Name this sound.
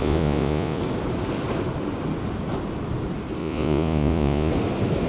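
ocean waves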